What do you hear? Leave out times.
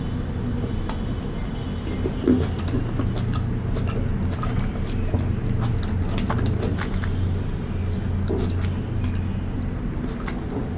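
Close-miked chewing of a fresh cherry.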